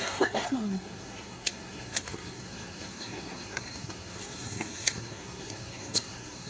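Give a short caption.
Domestic hen clucking.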